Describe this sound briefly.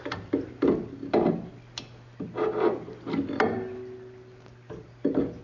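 A hand-lever grease gun is being pumped into a grease fitting on a vertical band saw.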